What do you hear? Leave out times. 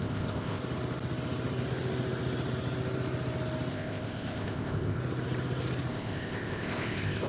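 A small engine running at a steady drone with a low hum and no change in speed. Over it, dry branches crackle and rustle as they are pulled off a brush pile.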